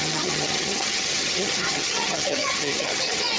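Several people's voices talking in the background over a steady hiss.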